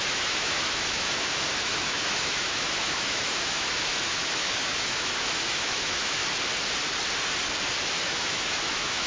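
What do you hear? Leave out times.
Loud, steady static hiss with no change in level or pitch: the empty audio channel of an analog FPV video link, recorded through the video goggles' receiver.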